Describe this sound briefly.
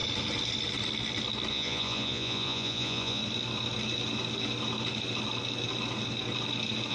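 Drill press running, its bit cutting into steel tubing with a steady high whine over the motor's hum.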